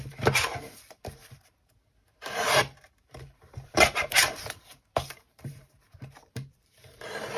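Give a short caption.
Paper scraps and card rustling and rubbing as they are handled on a cutting mat, with a few light knocks as a plastic paper trimmer is set down and the card is lined up on it. The sounds come in irregular bursts with short quiet gaps.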